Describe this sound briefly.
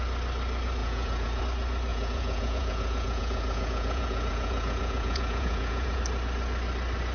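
A vehicle engine idling steadily, an even low hum that does not change.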